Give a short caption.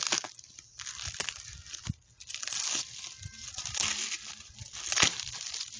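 Black plastic parcel wrapping and packing tape being torn open by hand: the plastic crinkles and tears in irregular bursts with sharp crackles.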